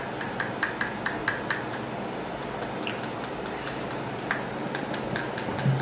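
Light, rapid clicking of hard plastic toy parts, about four to five clicks a second, as the marshmallow stuffer's plastic tube is tapped against a plastic cup to shake chocolate crunches back out.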